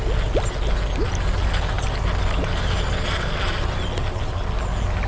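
Wind noise on the microphone, a steady low rumble, with a few short rising chirps in the first second or so and one more a little before the middle.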